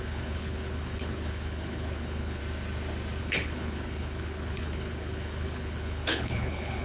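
Large tailor's shears cutting through a mink pelt, giving a few sharp snips and clicks, two of them close together near the end, over a steady low mechanical hum. A thin, high, steady whine starts near the end.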